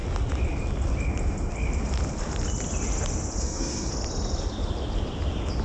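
Small forest songbirds chirping faintly in short high notes, with a thin, high trill lasting about two seconds in the middle. Underneath is a steady low rumble and a few short ticks.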